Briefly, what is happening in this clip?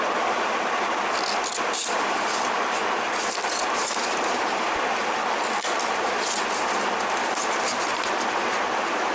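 Scissors cutting through a thick fan-folded stack of paper in a series of separate short snips.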